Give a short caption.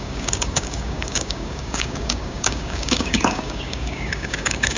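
Snap-off utility knife blade shaving and cutting a bar of soap held in the hand: runs of crisp scraping and crackling strokes as curls and chunks break away, with short pauses between runs.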